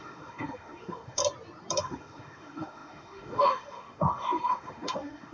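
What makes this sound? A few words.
computer mouse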